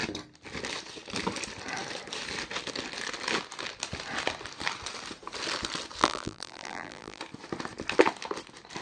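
Grey plastic poly mailer bag crinkling and rustling as it is pulled open by hand, and a small cardboard box wrapped in black plastic is slid out. A few sharper crackles stand out, the loudest near the end.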